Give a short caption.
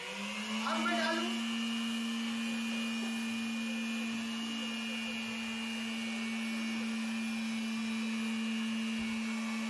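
Handheld electric air blower motor running with a steady whine, blowing air up through a funnel to hold a ball aloft.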